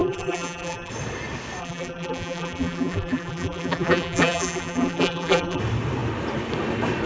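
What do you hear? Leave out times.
Passenger coach of the Sarnath Express rolling along the track, heard from its open doorway: a steady rumble with wheels clicking over rail joints.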